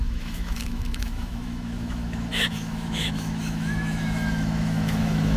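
Small engine of a Japanese kei truck running at a steady low speed, growing steadily louder as it approaches.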